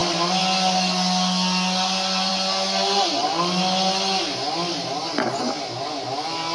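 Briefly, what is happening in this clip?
A small engine running.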